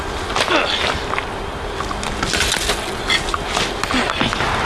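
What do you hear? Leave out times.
Axe chopping and splitting wooden logs.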